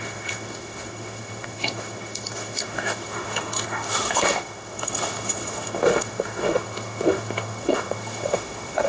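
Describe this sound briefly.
Close-up crunching and chewing of crisp papad and fried samosa.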